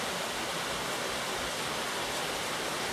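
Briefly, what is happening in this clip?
Steady rush of water falling through a turning wooden water wheel and splashing into its channel.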